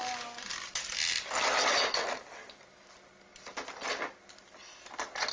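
Clattering and clicking of small plastic toys being handled by a toddler. A louder clatter comes about one and a half seconds in, and a few sharper clicks follow later.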